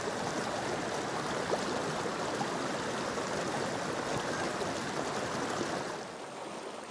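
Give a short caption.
Mountain stream rushing over rocks, a steady water noise.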